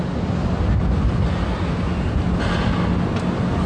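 Steady outdoor background rumble with wind buffeting the microphone, a faint steady hum beneath it, and a brief soft hiss about two and a half seconds in.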